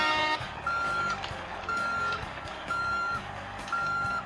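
Truck reversing alarm beeping steadily, about one beep a second, over a low engine-like drone. A chord of several held tones stops about half a second in.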